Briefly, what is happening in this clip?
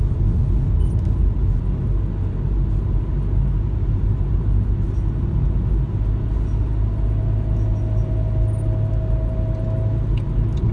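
Car cabin road noise while driving.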